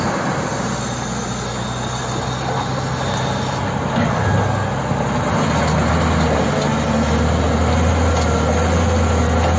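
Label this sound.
wheel loader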